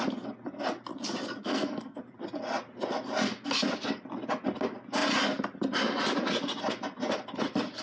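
Irregular rubbing and scraping strokes, about one or two a second, as the wooden coin bank is handled.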